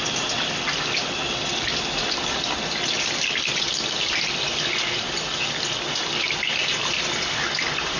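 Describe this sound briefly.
Tap water running steadily from a kitchen faucet's flexible hose onto hands rinsing and rubbing squid, with scattered sharp clicks and splashes from handling the wet squid.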